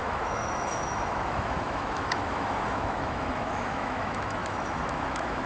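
Steady road traffic noise, a continuous hiss of passing vehicles, with a few faint clicks.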